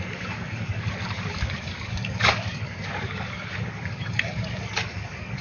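Water trickling and sloshing as people wade and pull a fishing net through shallow river water, with a few short sharp splashes, the loudest a little under two and a half seconds in, over a low steady rumble.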